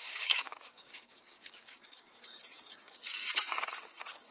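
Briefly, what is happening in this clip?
Raccoons eating dry cat kibble from a metal bowl: faint, irregular bouts of crisp crunching and clicking as they chew and paw through the pellets.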